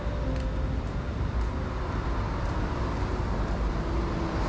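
Road traffic on a wet city street: a steady low rumble with a hiss of passing vehicles.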